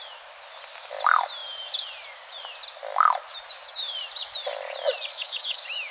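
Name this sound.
ground dove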